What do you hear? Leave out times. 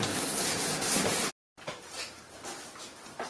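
A cloth rubbed by hand over a car's painted bumper in quick back-and-forth strokes.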